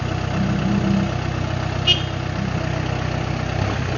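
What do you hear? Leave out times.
Diesel engines of a backhoe loader and a stuck dump truck idling steadily.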